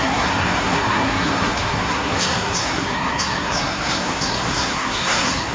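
Steady outdoor background noise with a run of short, high chirps, about two to three a second, beginning about one and a half seconds in.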